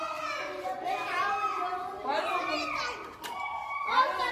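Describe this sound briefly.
Many young children's voices at once, talking and calling out over one another without a break.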